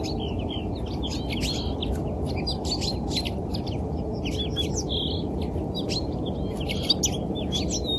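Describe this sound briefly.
Small songbirds chirping busily, with many short, quick calls overlapping throughout.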